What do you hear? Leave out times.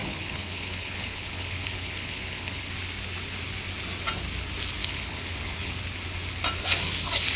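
Food sizzling steadily in hot oil in a steel wok, with a few faint ticks.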